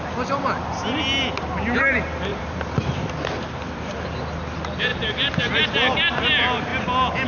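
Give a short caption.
Players' voices shouting and calling across a soccer field.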